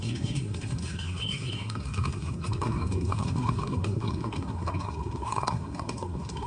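Hot coffee pouring in a steady stream from a stainless steel stovetop percolator into an insulated stainless mug, splashing as the mug fills.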